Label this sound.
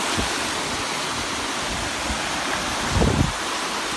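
ocean waves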